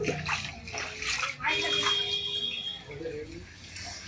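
Shallow floodwater sloshing and splashing on a flooded floor, with people's voices over it.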